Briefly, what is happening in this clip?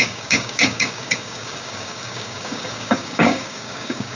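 Metal spoon stirring, scraping and clinking in a cooking pan over a steady frying sizzle.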